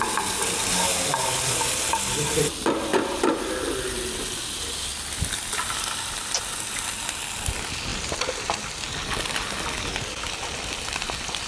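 Eggs frying in butter in a pan, giving a steady sizzle. A quick run of sharp clicks comes right at the start and a few more about two and a half seconds in.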